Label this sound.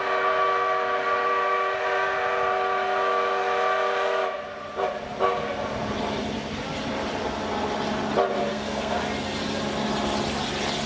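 steam whistle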